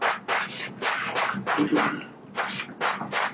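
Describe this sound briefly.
Chalk writing on a blackboard.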